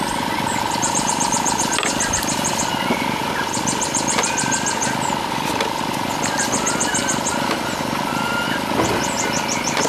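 Rapid high-pitched chirping trills from a small animal, four runs of about a second each, over a steady faint hum. One sharp click sounds about one and a half seconds in.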